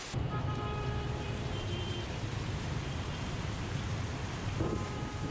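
Heavy tropical downpour pouring onto the street and pavement in a steady hiss, with traffic driving through the rain beneath it. A few faint held tones sound over it about a second in and near the end.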